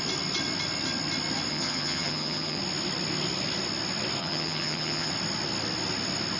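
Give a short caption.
Night insects trilling in two steady high-pitched tones.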